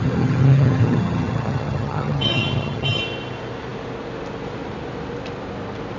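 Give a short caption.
Street traffic hum.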